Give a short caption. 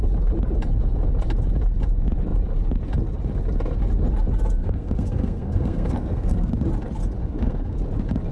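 A car driving over a rough dirt track.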